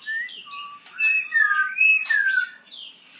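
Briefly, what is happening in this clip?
A caged songbird singing.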